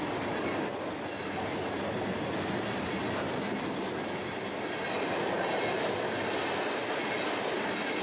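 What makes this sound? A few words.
freight train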